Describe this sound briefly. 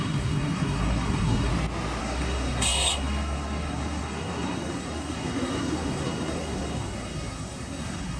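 Busy road traffic: trucks and motorbikes running past.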